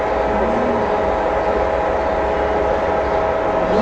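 Large universal engine lathe running under power, its gears giving a steady whine at a constant pitch over a mechanical drone.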